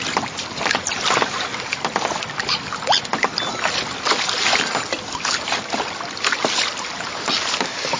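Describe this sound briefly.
Choppy sea water slapping and splashing against a plastic fishing kayak's hull in irregular knocks.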